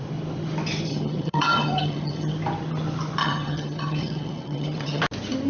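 Forks and knives clinking against plates and glasses at a dinner table. A few sharp clinks stand out, the loudest about one and a half seconds in, over a steady low hum that stops shortly before the end.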